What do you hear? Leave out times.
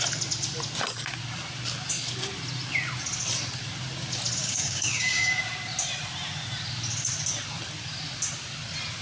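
Outdoor natural ambience: short falling bird calls repeat several times, over high pulsed insect-like trills and chirps.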